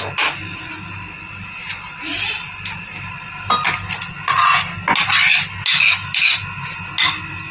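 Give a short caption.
A spoon clinking and scraping against a glass blender jar as cream is spooned in on top of mango chunks.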